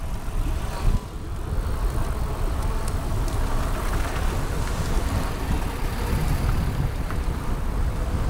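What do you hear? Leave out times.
Steady wind and road noise from riding an e-bike through slow car traffic: a constant low rumble with passing car sound.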